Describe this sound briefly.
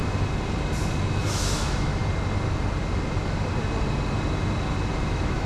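Steady low hum and rumble of a Singapore MRT Circle Line train standing at a station platform, heard from inside the carriage with its doors open.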